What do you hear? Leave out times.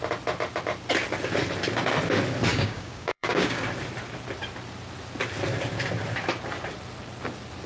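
Handling noise as a camera is picked up and swung round.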